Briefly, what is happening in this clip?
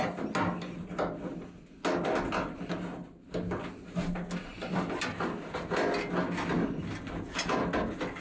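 Hands handling a furnace blower motor's capacitor and wiring.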